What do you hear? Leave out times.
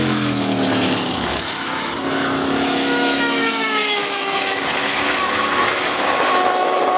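Matra 670 racing car's V12 engine running hard as it laps the circuit.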